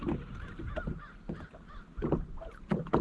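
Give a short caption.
Small waves lapping and slapping against the hull of a small fishing boat, an irregular run of light knocks and splashes.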